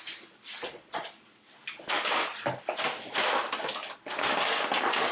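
Clear plastic wrapping crinkling and rustling in a series of short bursts as it is handled.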